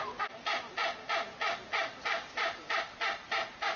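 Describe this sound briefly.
Hornbill calling.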